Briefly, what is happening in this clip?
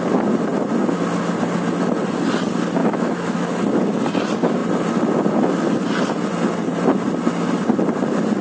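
Wind rushing over the microphone from a moving road vehicle, with a steady engine drone underneath.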